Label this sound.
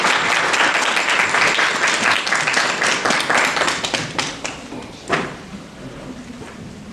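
audience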